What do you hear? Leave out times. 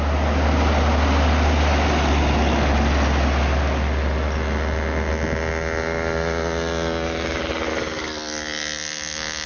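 Light diesel trucks, among them a Mitsubishi Fuso Canter dump truck, driving past one after another with a deep, steady engine drone.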